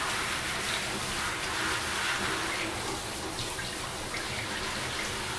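Water running steadily from a handheld shower sprayer into a bathtub, spraying over a wet pug being bathed.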